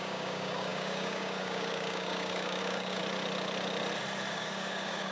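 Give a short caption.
Small garden tractor engine running steadily at low throttle as the tractor drives slowly along the pulling track.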